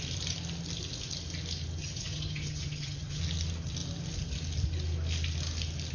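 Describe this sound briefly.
Water from a garden hose spraying and splashing onto a dog's wet coat and a concrete floor: a steady hiss with a low hum underneath.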